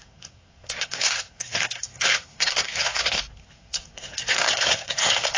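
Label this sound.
plastic bag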